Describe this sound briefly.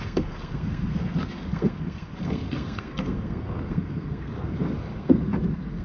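Water slapping and splashing against the plastic hull of a pedal kayak under way.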